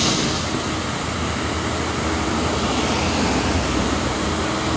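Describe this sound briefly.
Road traffic going by: engines of cars, motorcycles and heavy trucks, among them an Iveco truck towing a Renault truck, with a steady engine drone throughout.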